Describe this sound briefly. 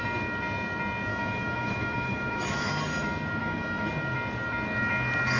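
Freight cars of a Union Pacific manifest train rolling steadily past a grade crossing, wheels clattering on the rails.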